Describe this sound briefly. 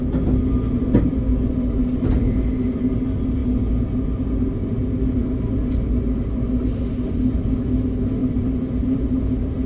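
Steady low hum of a stopped RER B commuter train heard inside its driver's cab.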